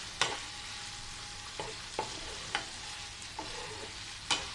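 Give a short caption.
Chicken liver pieces frying in oil in a nonstick pan: a steady sizzle, with irregular sharp clicks and scrapes as a spatula stirs them against the pan.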